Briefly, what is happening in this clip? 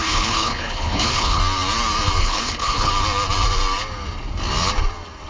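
1981 Yamaha YZ250's single-cylinder two-stroke engine revving hard and falling back again and again as it is ridden around a motocross track, with wind buffeting the microphone.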